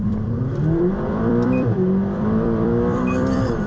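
McLaren 570GT's twin-turbo V8 under hard acceleration, heard from inside the cabin: the engine note climbs, drops sharply about two seconds in as it shifts up, then climbs again and falls near the end.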